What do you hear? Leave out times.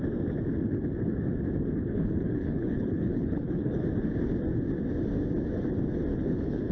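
Steady wind rush buffeting the microphone of a rider moving at speed on an electric unicycle, with the noise of the street's traffic mixed in.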